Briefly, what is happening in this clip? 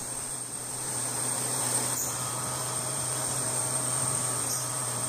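CNC vertical milling machine running a small end mill through the trigger opening of a sheet-metal receiver: a steady high whine over a low hum.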